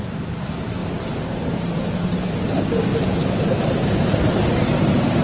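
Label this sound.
background noise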